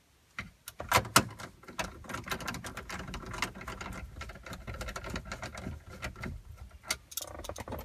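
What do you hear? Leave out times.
Hands working plastic dash trim and small screws around a car stereo: irregular clicks, rattles and scraping of plastic and small metal parts, with two short pauses.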